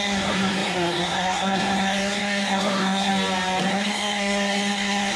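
Chainsaw running at steady high revs, with a brief dip in pitch about a second in.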